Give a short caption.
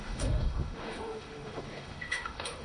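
Indistinct speech from a late-night TV talk show.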